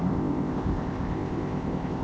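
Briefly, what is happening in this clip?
Steady low mechanical hum with a few faint clicks.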